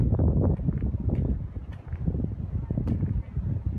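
Wind buffeting the camera's microphone: an irregular, gusting low rumble, strongest about half a second in.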